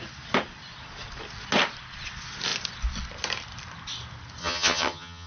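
Scattered sharp clacks and clicks of hand tools and sockets being put back into a socket-set case and a plastic organiser, about five or six strokes spread out, with a short cluster near the end.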